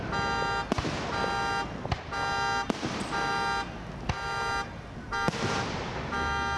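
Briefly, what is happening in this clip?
Fireworks bursting and crackling, with a car alarm sounding a steady string of short beeps under the blasts.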